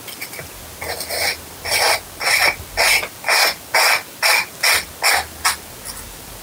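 A run of about ten short, scratchy rubbing strokes by hand on a small object, coming faster and louder toward the middle, then stopping.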